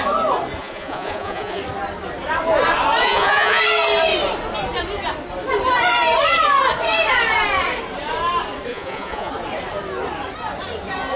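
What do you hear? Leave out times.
Several voices shouting and calling over one another.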